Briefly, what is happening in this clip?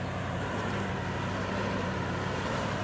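Heavy diesel engine running steadily.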